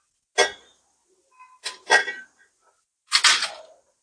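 A stainless-steel bowl giving a few light clinks and knocks as dry gram-flour mix is worked by hand in it: about four short sounds, two close together near the middle, quiet in between.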